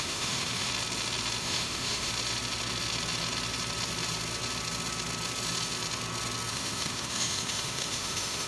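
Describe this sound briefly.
Electric arc welding on structural steel: the steady crackling hiss of the arc.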